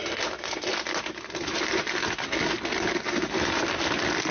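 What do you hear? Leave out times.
A mail package and its bubble wrap being opened and handled by hand: a continuous run of crinkling and rustling with many small crackles.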